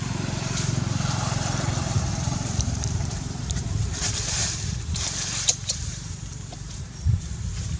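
Dry fallen leaves crackling and rustling under moving monkeys, with sharp crackles scattered through the second half, over a steady low rumble.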